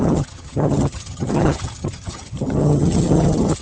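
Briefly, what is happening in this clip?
Mountain bike running fast downhill over a dirt trail covered in dry leaves: loud wind rush on the helmet-camera microphone, mixed with the tyres rolling through the leaves and the bike rattling over bumps.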